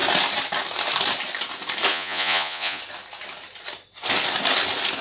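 Sheets of baking parchment crinkling and rustling as hands handle them and pull them back off rolled shortcrust pastry in a tart tin, with a brief pause a little past three and a half seconds in.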